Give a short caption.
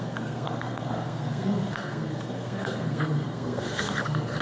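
Kitchen knife cutting through a soft corn bombocado in a metal baking pan, the blade clicking and scraping against the pan several times.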